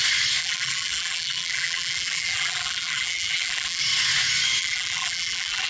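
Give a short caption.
Electric shaver running against a beard: a steady motor buzz with a dense crackle of whiskers being cut.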